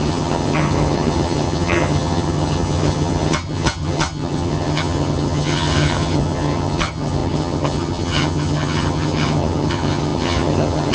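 A long-handled metal ladle stirring a huge steel pot of boiling pulao, scraping through it and knocking sharply against the metal now and then, with a cluster of knocks about three and a half seconds in. A steady boiling rush runs underneath.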